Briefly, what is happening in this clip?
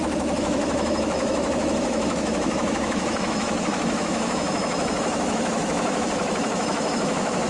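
Bell 47 helicopter with a Soloy turbine conversion flying with a sling load: rapid rotor blade chop over a steady high turbine whine.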